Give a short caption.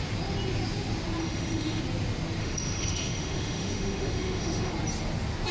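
Steady rumble of road traffic.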